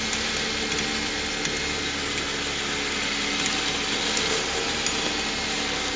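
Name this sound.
winch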